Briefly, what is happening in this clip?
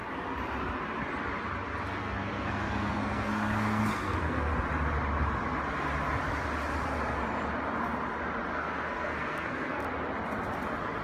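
Road traffic: cars going by on the road, a steady wash of tyre and engine noise that swells and eases.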